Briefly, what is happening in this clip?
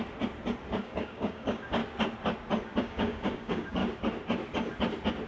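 GWR King class No. 6024 King Edward I, a four-cylinder 4-6-0 steam locomotive, working hard as it takes its train away up a bank.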